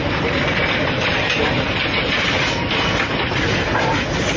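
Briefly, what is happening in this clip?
Track renewal train's machinery running steadily, with sharp metallic clanks and knocks at irregular intervals as it works along the track.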